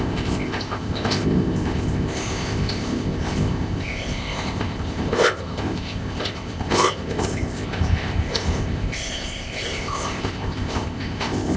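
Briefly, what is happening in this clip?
R68 subway train pulling out of the station past the listener, its steel wheels running with a steady rumble.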